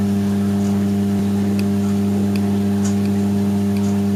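A steady low electrical hum runs throughout, with a few faint, irregularly spaced light clicks from handling the small gauge and its measuring stem.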